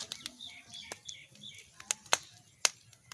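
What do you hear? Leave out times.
Small wood fire crackling under roasting maize cobs, with about half a dozen sharp, irregular pops.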